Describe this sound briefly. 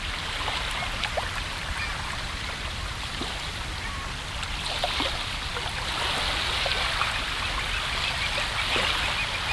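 Water trickling and babbling steadily, with many small droplet-like ticks.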